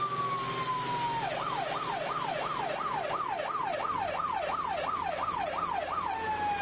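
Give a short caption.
Fire engine's siren heard from inside the cab on an emergency run.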